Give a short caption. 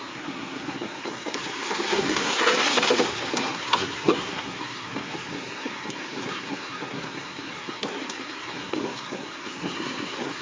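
Dump truck tipping its load of rock and dirt.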